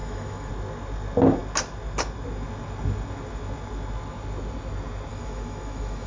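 Steady low electrical hum, broken about one and a half seconds in by three quick clicks in a row, the first the loudest.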